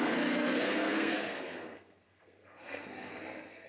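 A 1940s school bus's engine running as the bus pulls away, its note steady and then dying away quickly about one and a half seconds in. A fainter, shorter sound follows a second or so later.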